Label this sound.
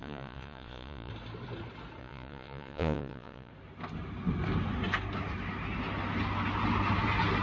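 truck engine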